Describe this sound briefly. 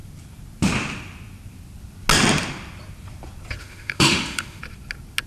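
Repeated .22 rimfire rifle shots on a benchrest range: about a dozen single sharp cracks at irregular intervals.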